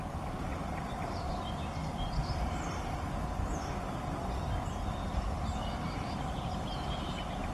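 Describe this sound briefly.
Small songbirds chirping in many short high notes and quick pitch slides over a steady low rumble and a faint steady hum.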